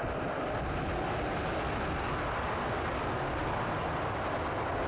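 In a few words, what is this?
jet aircraft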